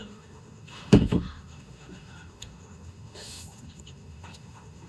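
Close-miked eating sounds of a person chewing fettuccine carbonara and slurping the noodles off a fork, with small wet mouth clicks throughout and a brief hissy slurp about three and a half seconds in. A short loud thump about a second in is the loudest sound.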